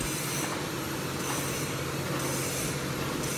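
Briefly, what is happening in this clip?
Vertical milling machine running, its disc cutter slotting steel under flowing coolant.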